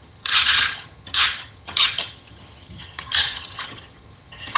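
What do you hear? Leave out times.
Cardstock sheets rustling and crinkling as they are handled, in about six short bursts.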